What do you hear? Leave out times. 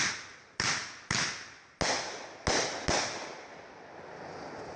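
Three Stinger American Soldier 25-shot 500-gram fireworks cakes firing together.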